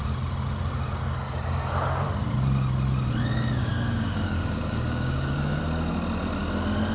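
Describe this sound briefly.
Vehicle engines in slow-moving traffic, heard from a motorcycle: a low, steady engine note.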